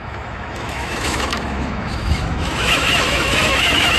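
Traxxas TRX-4 RC crawler's electric motor and geartrain whining as it climbs, the whine wavering in pitch with the throttle and growing louder from about two and a half seconds in. A sharp click comes about one and a half seconds in and a knock just before three.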